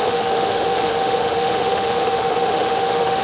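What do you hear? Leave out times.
Film projector running: a steady mechanical whir with a constant hum over hiss, unchanged across the picture cuts.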